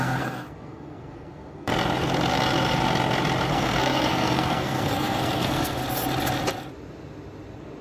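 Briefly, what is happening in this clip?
Milling machine running and drilling into an aluminium block, in several short cuts that start and stop abruptly, with a quieter steady machine hum between them.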